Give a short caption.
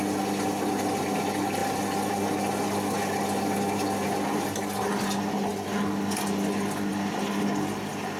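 Beko WMA510 front-loading washing machine with its drain pump humming steadily as it pumps out the prewash water, while the drum turns the wet laundry and water sloshes.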